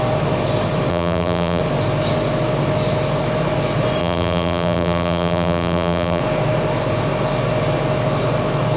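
Steady background noise with a constant low hum and a thin steady tone, unchanging throughout, with a few faint short high tones in the middle.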